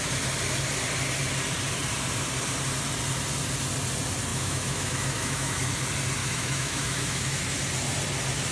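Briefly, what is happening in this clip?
Dry ice blaster nozzle jetting pellets on compressed air: a continuous hiss over a steady low engine hum.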